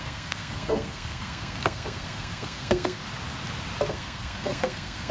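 Wood being struck by hand: about eight sharp knocks with a short hollow ring, irregularly spaced roughly half a second to a second apart, over a steady low rumble.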